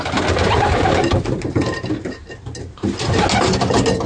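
Racing pigeons cooing, with scattered short clicks and rustles.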